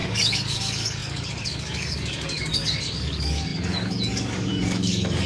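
A flock of caged white Java sparrows chirping, many short high calls overlapping. A steady low hum runs beneath them.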